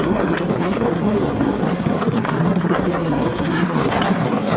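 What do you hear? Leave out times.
Gale-force storm wind blasting across the microphone: a loud, continuous rush of wind noise.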